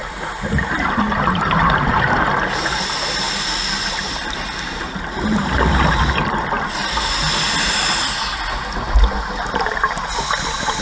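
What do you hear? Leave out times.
Scuba diver breathing underwater through a regulator.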